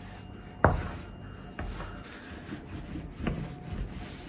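A metal bench scraper cuts through bread dough, its blade knocking once sharply on the worktop about a second in. Then come soft rubbing and a few light knocks as a wooden rolling pin rolls the dough out thin.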